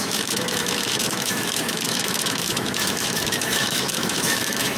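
Rain hitting a car's roof and windshield as a dense, irregular patter, over a steady low rumble of road and tyre noise inside the moving car.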